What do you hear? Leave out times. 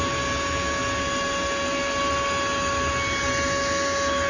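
Electric air pump running with a steady whine as it inflates an air mattress.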